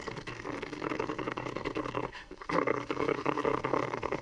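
A man's voice imitating a helicopter's buzzing: a steady-pitched, rasping vocal buzz held in two long stretches with a short break for breath about halfway.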